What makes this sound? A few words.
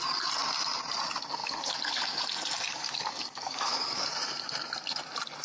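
water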